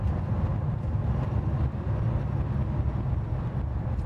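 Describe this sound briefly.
A Gen III Hemi V8 in a 1928 Dodge rat rod cruising steadily at highway speed, heard from inside the cab as a continuous low drone mixed with road and wind noise.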